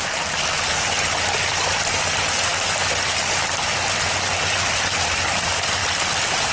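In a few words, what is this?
stream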